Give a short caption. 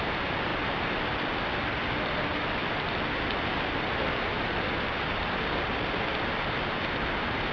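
Rain falling steadily on a wet cobbled street, a dense, even hiss.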